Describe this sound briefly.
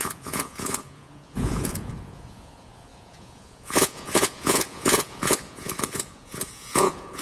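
Pneumatic wrench on a brake caliper bracket bolt, triggered in short bursts to break the bolt loose.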